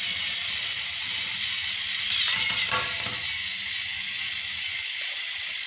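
Motorized Thomas & Friends TrackMaster toy trains whirring along plastic track, with a sharp clack about two and a half seconds in as two engines collide and one tips over. The low motor hum thins out about four and a half seconds in while a steady whir carries on.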